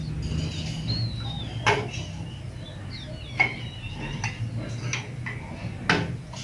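A metal ladle knocking against a blue enamel pot and a mug while hot atole is ladled into the mug: a few sharp clinks, three louder ones spaced a couple of seconds apart. Birds chirp briefly in the background.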